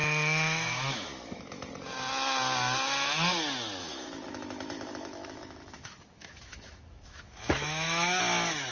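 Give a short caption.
Small Stihl two-stroke top-handle chainsaw cutting up fallen, snow-covered branches, revving up and dropping back again and again.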